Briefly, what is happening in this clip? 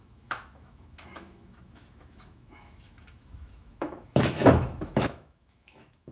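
Farrier work on a draft horse's hoof resting on a metal hoof stand: a few light taps and clicks.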